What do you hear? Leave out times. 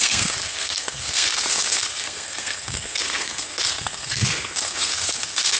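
Sugarcane leaves and dry cane trash rustling and crackling as someone pushes through the cane on foot, with irregular footfalls and leaves brushing close against the microphone.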